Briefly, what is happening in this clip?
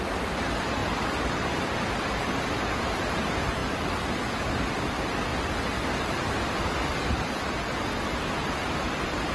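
Steady rushing of a swollen stream in flood, fast brown floodwater churning past bridge pillars.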